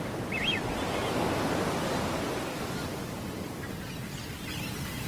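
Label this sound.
surf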